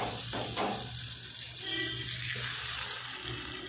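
Masala-coated elephant foot yam slices sizzling in shallow oil on a nonstick tawa, a steady hiss that swells briefly in the first second as another slice goes into the oil.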